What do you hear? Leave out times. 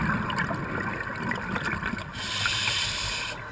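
Scuba regulator breathing heard underwater.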